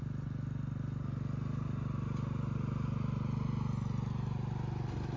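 Riding lawn mower engine running steadily as the mower drives up metal loading ramps into a pickup bed.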